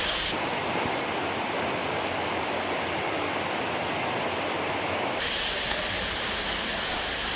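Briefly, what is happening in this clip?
Steady rushing of river water.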